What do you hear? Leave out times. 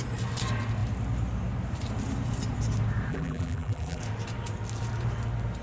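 Glitter paper handled and pressed into place by hand.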